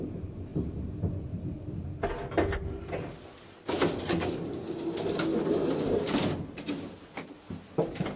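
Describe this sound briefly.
An old lift car running with a low hum.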